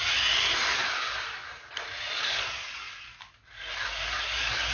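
Small electric drive motor and gears of a toy-grade New Bright RC car whirring as it drives over a wooden floor, in three spurts with a short stop about three and a half seconds in. It runs on 5 volts from a USB power bank and is a little short of power.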